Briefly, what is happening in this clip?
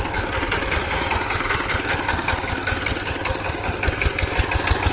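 Single-cylinder diesel engine of a two-wheeled power tiller running with a rapid, even exhaust beat, pulling a trolley loaded with soil.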